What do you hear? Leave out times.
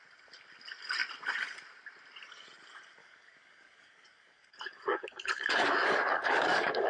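Sea water sloshing, splashing and gurgling over a camera held at and just below the surface.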